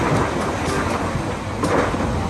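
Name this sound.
wheel loader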